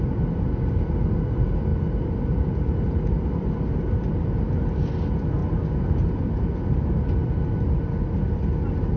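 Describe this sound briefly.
Cabin noise inside a Boeing 737-800 taxiing: steady low rumble with a constant whine from the CFM56 engines at idle.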